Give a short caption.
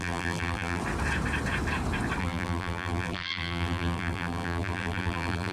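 Mallards calling.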